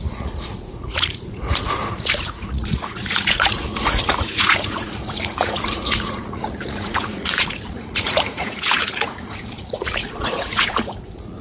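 Small irregular splashes and drips of water around a kayak from paddling, dying away about 10.5 seconds in.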